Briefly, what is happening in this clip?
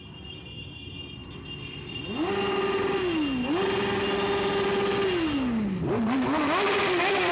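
A procession of motorcycles, a trike and scooters passing at low speed, engines running and revving. Over it a loud whine rises, holds and falls in pitch over and over.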